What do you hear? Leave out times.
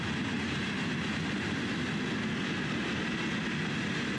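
Empty open-top hopper cars of a freight train rolling past close by: a loud, steady rumble and rattle of steel wheels on the rails.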